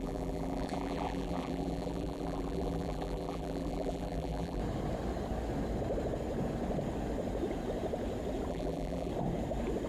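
Baitcasting reel retrieving a lure after a cast: a sharp click about a second in as the reel engages, then steady winding with faint ticks and light water sounds.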